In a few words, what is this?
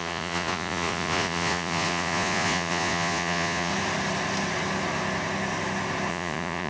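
diesel engine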